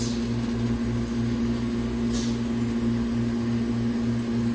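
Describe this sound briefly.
Franke grill freezer's R404A compressor running with a steady electrical hum while the evaporator fans stand still, getting no voltage. A couple of light clicks and a few brief rustles from hands working inside the evaporator compartment.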